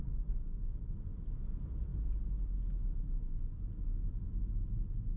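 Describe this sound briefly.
Inside the cabin of a 2005 Renault Laguna II: its 1.8-litre 16-valve four-cylinder petrol engine and tyre noise make a steady low rumble while driving on a wet road.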